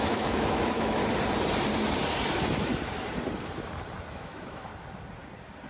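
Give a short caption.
An electric train passing at speed.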